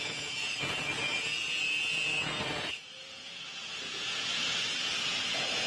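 Metalwork on a steel terrace grille, either welding or power-tool work on the bars: a steady, harsh hiss that cuts off suddenly about three seconds in, then builds back up over the next couple of seconds.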